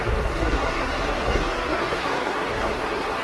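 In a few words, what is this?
train horn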